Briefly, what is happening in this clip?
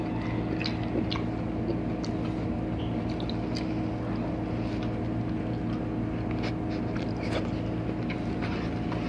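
Close-miked eating sounds: people chewing and biting on fried fish and rice eaten by hand, with frequent small wet clicks and lip smacks. A steady low hum runs underneath.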